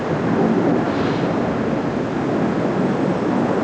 Dogfighting Jets
Three jets jockey for position over a small town
aviation, dogfight, flight, jet, plane